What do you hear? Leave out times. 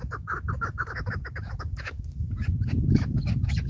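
Chukar partridges calling, a fast run of repeated clucking notes.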